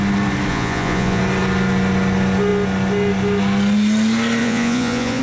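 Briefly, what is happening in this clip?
Turbocharged BMW inline-six heard from inside the cabin. It drones at a steady pitch.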